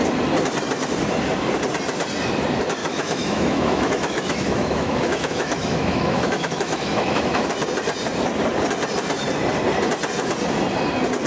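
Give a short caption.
Covered hopper cars of a freight train rolling past close by: a steady rumble of steel wheels on rail, with the wheels clacking at a regular beat.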